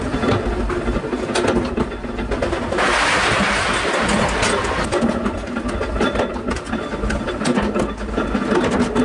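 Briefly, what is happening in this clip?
Sheet-metal workshop noise: a machine motor hums steadily under scattered metallic clicks and knocks from steel sheet being handled and worked.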